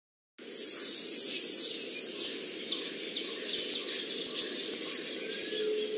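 Forest ambience: a steady insect drone with short bird chirps scattered through it, after a half-second gap of silence at the start.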